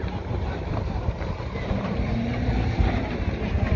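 Wind buffeting a phone's microphone outdoors: a steady low rumble.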